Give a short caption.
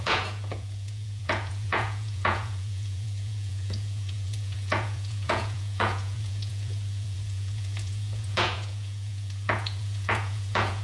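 Chef's knife slicing button mushrooms on a bamboo cutting board: about eleven sharp knocks of the blade on the board, in small irregular groups.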